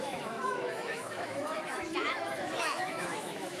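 Several children's voices chattering and calling over one another, with no break.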